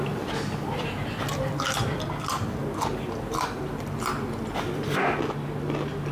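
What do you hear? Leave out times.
Close-up crunching of a raw carrot stick being bitten and chewed.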